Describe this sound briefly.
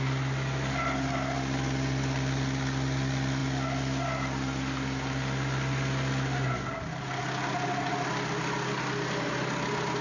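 Meat bowl cutter running, its knives chopping liver sausage batter in the turning bowl, a steady machine hum.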